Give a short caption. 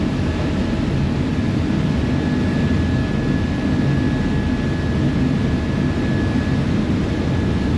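Passenger ferry's engines running steadily under way, heard from the open deck as a continuous low drone with a faint high whine above it.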